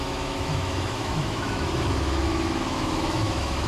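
An engine idling with a steady, even drone.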